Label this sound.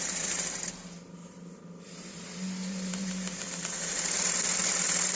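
sewing machine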